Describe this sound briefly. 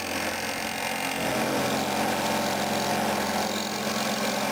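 Milling machine cutting an aluminium plate with an end mill: a steady spindle whine mixed with cutting noise.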